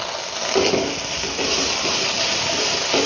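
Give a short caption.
Boiled potatoes and peas sizzling in hot oil in a nonstick frying pan, stirred with a spatula that scrapes across the pan.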